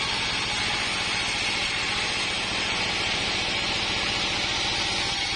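Homemade band sawmill running steadily while sawing wadang wood: an even low engine pulse under a broad high hiss, with no change throughout.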